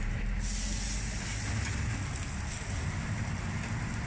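Crumbled meat sizzling on a steel taco griddle as a metal spatula chops and scrapes through it, over a steady low rumble of road traffic.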